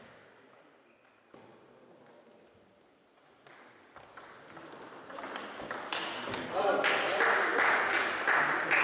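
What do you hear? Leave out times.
Table tennis balls clicking off bats and tables.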